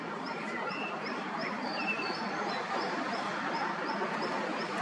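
A bird repeats a short high chirp about three times a second, with a few other bird calls, over a steady background rush.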